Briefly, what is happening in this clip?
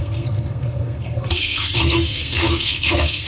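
Tap water running in a steady stream into a pot of rice in a stainless steel sink while the rice is rinsed by hand.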